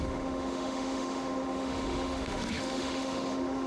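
Steady motor hum aboard a bass boat, made of several even tones at a constant pitch. A single sharp knock comes a little under three seconds in.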